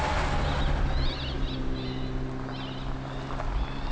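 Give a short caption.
Triumph TR4 sports car's engine running as the car comes closer at low speed.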